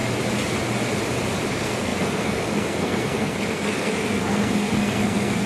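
Single-phase compact multipass rice mill in operation: a loud, steady mechanical din from its electric motors, blower and milling machinery, with a steady low hum.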